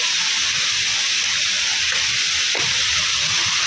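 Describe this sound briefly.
Steady rushing of a shallow, rocky rainforest river.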